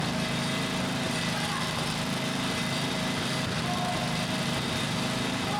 Soundscapes > Urban
20251024 ParcCanBatlloParcdeCalistenia Humans Construction Machine Noisy
Humans, Noisy, Construction, Machine